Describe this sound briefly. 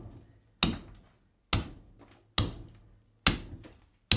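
Hatchet chopping into green black walnut held upright on a wooden chopping block.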